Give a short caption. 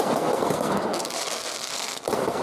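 Fireworks going off in a dense series of sharp bangs and pops, with crackling between them.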